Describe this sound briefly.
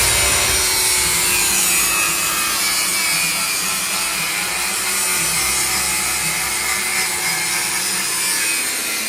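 Corded angle grinder cutting into the steel door edge of a safe.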